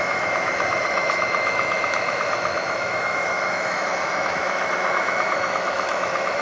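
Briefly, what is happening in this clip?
Electric mixer running steadily with spiral dough hooks turning through a thick dough: a continuous motor whine with a few held tones, broken by a couple of brief clicks.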